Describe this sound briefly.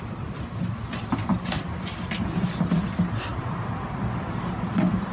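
Plastic grid mounting board being handled and shifted on a plastic box: scattered light clicks and rattles.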